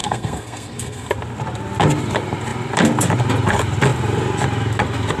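Plastic side cover of a Honda Supremo motorcycle being pressed and snapped into place by hand: a few sharp clicks and knocks, the loudest about one and a half seconds in and again a little over two and a half seconds in. From about two and a half seconds in, a steady low engine hum runs underneath.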